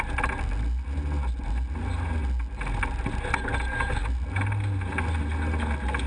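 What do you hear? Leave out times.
Off-road race vehicle's engine running hard, heard from a camera mounted on the vehicle. The engine note holds low.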